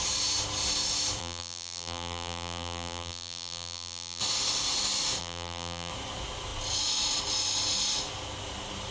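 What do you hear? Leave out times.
Wood lathe running with a steady hum while a turning chisel cuts into the spinning wood in short passes.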